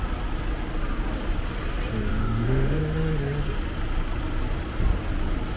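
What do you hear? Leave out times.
Steady rumble of idling vehicles and traffic.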